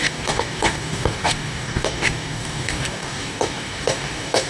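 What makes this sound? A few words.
knife chopping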